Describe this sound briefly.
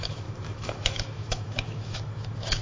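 A knife and metal tongs clicking and scraping against each other and the bone while a roast chicken is carved off its breastbone, as irregular sharp clicks over a low steady hum.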